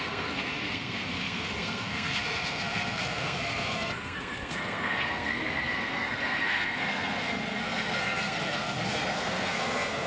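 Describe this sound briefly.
Airbus A320-family jet airliners flying low overhead on final approach: a steady loud jet rush with a high turbofan whine that slowly slides in pitch. The sound changes abruptly a few times as one aircraft gives way to the next.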